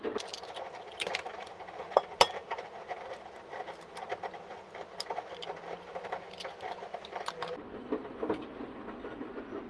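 Eggs being cracked and broken open over a glass mixing bowl: a run of small clicks and taps of eggshell, with one sharp crack about two and a half seconds in.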